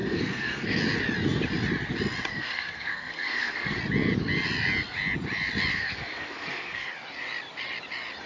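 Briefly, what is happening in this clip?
Geese honking over and over in a rapid run of short calls, over gusts of wind rumbling on the microphone that come and go and are the loudest sound.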